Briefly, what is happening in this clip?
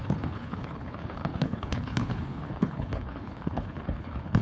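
Fireworks display: a dense, continuous barrage of aerial shell bursts, many sharp cracks over a steady low rumble of booms.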